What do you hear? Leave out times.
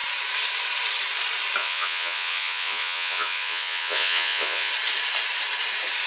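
Wet curry paste hitting hot coconut oil in a stainless steel pot.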